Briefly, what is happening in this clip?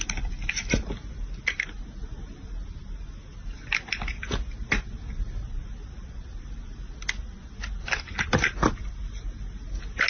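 A blade shaving thin curls off a bar of Pears transparent soap: crisp crackles and snaps at irregular intervals, sometimes several in quick succession.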